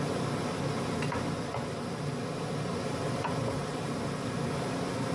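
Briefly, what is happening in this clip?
Cream sauce simmering in an electric skillet with fish fillets: a steady bubbling hiss.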